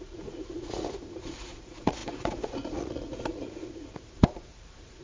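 Aluminium drink can spinning and rolling on its bottom rim on a stone countertop, a rough rattling rumble that rises and fades. Scattered clicks of the rim against the stone, with a sharp knock a little over one and a half seconds in and a louder one about four seconds in.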